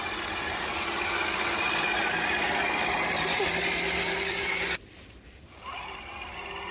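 Small electric motors and gear drives of radio-controlled scale crawler trucks whining steadily as they crawl through mud and shallow water, growing louder, then dropping suddenly to a much quieter level about four and a half seconds in.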